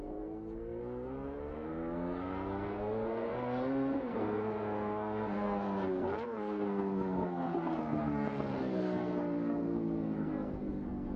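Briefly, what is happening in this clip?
Racing motorcycles passing at speed on a track.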